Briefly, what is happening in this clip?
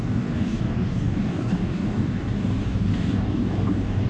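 A steady low rumble.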